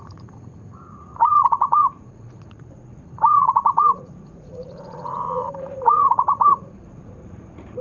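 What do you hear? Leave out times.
Zebra dove (perkutut) calling.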